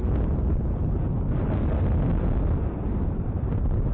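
Strong wind buffeting the microphone: a loud, uneven low rumble that eases a little near the end.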